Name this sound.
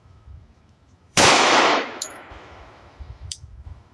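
pistol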